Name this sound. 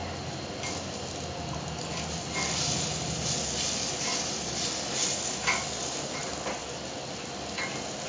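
frying batter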